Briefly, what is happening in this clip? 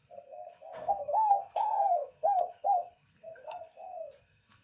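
Spotted dove (tekukur) cooing in repeated phrases.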